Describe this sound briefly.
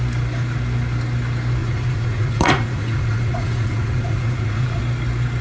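A steady low hum.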